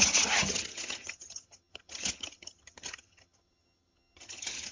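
Clear plastic bags of marker pens crinkling and rustling as they are handled and lifted out of a cardboard box, in several bursts with a brief pause shortly before the end.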